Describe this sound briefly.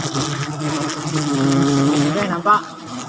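Swarm of wild forest honey bees buzzing around their nest tree during a honey harvest: a dense droning hum that wavers in pitch.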